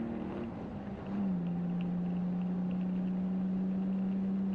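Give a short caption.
BMW E36 M3's straight-six with a UUC Corsa exhaust accelerating hard.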